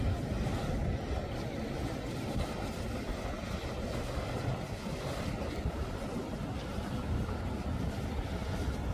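Small motorboat running at speed through choppy water, its motor blended with the splash of the hull and heavy wind rumble on the microphone. A short thump about two seconds in.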